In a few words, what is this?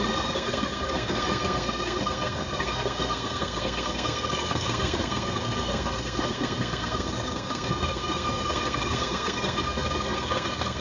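hum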